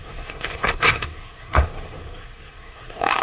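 A tarot deck being shuffled by hand: a flurry of card flutter and slaps just after the start, a sharp snap about one and a half seconds in, and another flurry near the end.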